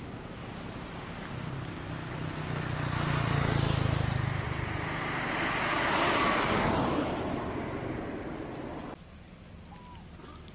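Road traffic passing: vehicle noise with a low rumble swells to a peak about three and a half seconds in and again about five and a half to six and a half seconds in, then fades and cuts off suddenly about nine seconds in, leaving a quieter background.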